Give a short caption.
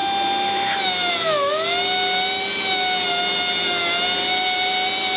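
Step sander's high-speed rotary cutter starts abruptly and runs with a steady whine as it grinds down through a composite laminate.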